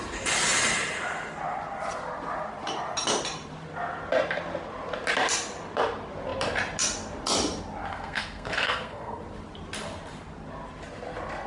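Irregular sharp clicks and knocks of plastic and metal, with a short scrape near the start: a screwdriver working at a pedestal fan's blade hub and the plastic blade being handled and pulled off the motor shaft.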